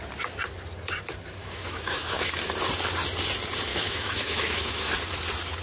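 Leaves and branches of durian trees rustling as they are pushed aside and handled, with a few sharp clicks or snaps about half a second in.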